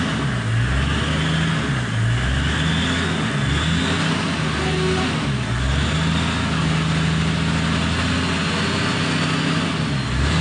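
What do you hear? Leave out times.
Toyota 1HZ 4.2-litre inline-six diesel engine, heard from inside the cab, revved up and down repeatedly from idle.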